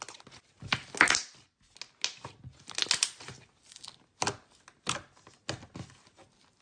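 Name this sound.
slime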